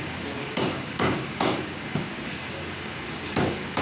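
Heavy meat cleaver chopping mutton on a wooden log chopping block: sharp chops, four in quick succession, then a pause of about two seconds and two more near the end.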